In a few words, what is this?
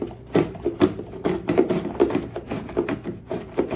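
vegetable slicer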